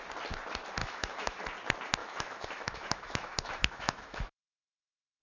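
Audience applauding, with many individual claps heard over a steady patter. About four and a half seconds in, the sound cuts off abruptly.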